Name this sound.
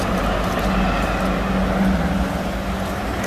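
vehicle engine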